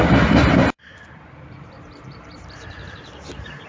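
Loud clattering noise of demolition machinery working on the site, cut off abruptly about a second in. After that there is only faint outdoor background with a few scattered bird chirps.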